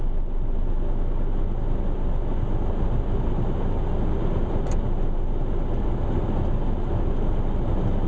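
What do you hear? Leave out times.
Steady low rumble inside a car cabin while the car sits stopped with its engine idling.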